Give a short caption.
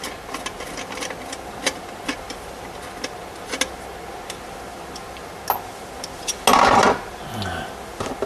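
Small repeated clicks of a T15 Torx driver turning out the screws that hold the OnStar module.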